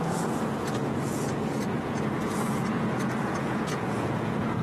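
Hyundai Sonata cabin noise while driving: a steady low hum of engine and tyres on the road, with a few faint clicks.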